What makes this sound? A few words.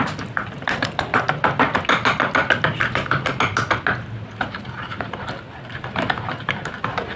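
spoon and mug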